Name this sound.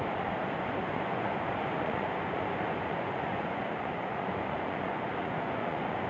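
rain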